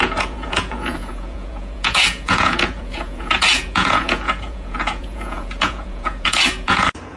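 Small ball in a wooden-dish-and-wire marble desk toy clicking and clinking as a cat paws at it: irregular sharp clicks and rattles, some louder than others, over a low steady hum.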